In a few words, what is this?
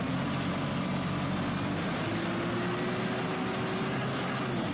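tractor engine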